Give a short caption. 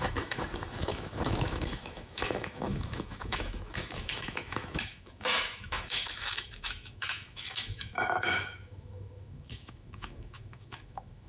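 Close-up hand-handling noises: sharp clicks, crinkling and rustling of plastic pieces being pulled from a mould and handled.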